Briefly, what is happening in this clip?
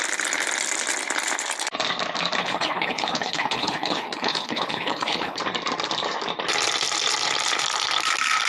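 Glass marbles rolling and clicking along grooved wooden Cuboro block tracks.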